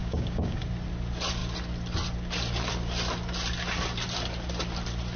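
Two soft knocks as a breaded salmon croquette patty is set into a pan of frying oil, then aluminium foil crinkling for a few seconds as hands handle patties lying on it, over a steady low hum.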